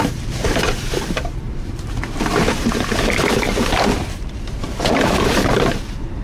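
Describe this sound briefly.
Plastic trash bags rustling and crinkling in irregular bursts as they are grabbed and shifted in a dumpster.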